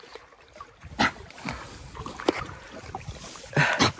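Water splashing and sloshing with a few sharp splashes, the loudest pair near the end.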